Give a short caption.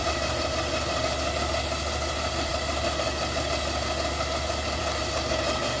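Steady motor hum, a low drone with a constant mid-pitched tone over it, as a dirt bike is drawn up onto a truck deck by its electric winch.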